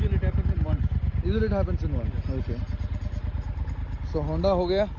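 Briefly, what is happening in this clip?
Adventure motorcycle engine running at a fast, even idle just after a cold start at high altitude, with voices over it.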